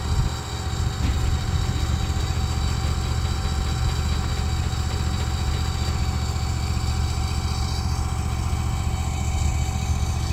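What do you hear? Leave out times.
Mule shed mover's engine running steadily.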